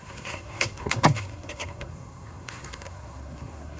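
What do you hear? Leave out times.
Irregular plastic clicks, taps and scrapes of a Skoda Fabia's centre dashboard vent panel, which holds the hazard light switch, being pried and worked loose with a plastic trim tool and fingers.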